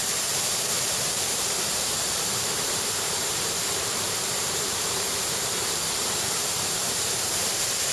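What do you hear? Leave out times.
Waterfall cascading over broad rock ledges into a pool: a steady, loud rush of water.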